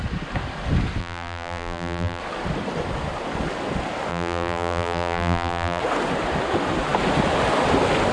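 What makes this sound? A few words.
river rapids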